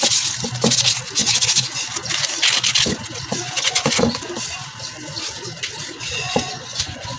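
Sandpaper rubbed by hand over a carved ebony wood mug in quick, scratchy strokes, ending with a knock.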